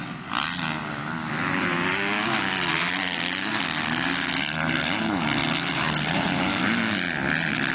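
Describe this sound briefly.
Motocross bike engines racing on a dirt track, revving up and down through the corners and jumps, their pitch rising and falling over and over.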